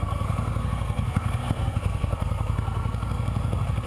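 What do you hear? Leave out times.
A few clicks and a knock.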